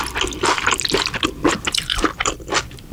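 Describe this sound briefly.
Close-miked chewing of crisp, juicy kkakdugi radish kimchi.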